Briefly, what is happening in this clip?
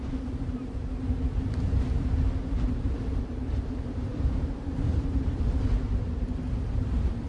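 Snowstorm wind.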